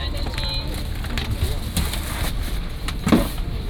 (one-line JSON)
{"title": "Makung Airport, Taiwan - In the cabin", "date": "2014-10-23 19:45:00", "description": "In the cabin", "latitude": "23.56", "longitude": "119.63", "altitude": "30", "timezone": "Asia/Taipei"}